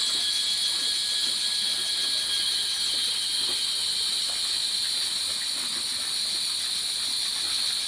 華龍巷, 魚池鄉五城村, Nantou County - Morning woods
Cicadas cry, Bird sounds, Small streams
Zoom H2n MS+XY